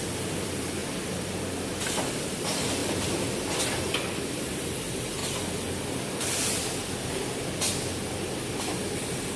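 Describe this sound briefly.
Automatic toilet paper and kitchen towel paper production line running.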